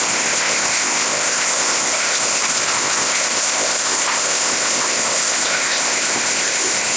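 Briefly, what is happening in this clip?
Hailstorm: hailstones and heavy rain pelting the street and pavement, a loud, steady, dense hiss with no letup.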